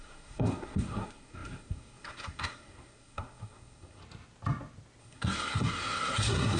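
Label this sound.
cordless drill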